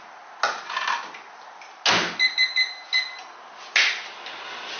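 Over-the-range microwave oven being shut and started: a few light clicks, the door shut with a loud thud, a quick run of high keypad beeps, then the oven running with a steady hum. A single sharp clap about four seconds in, just before the hum starts.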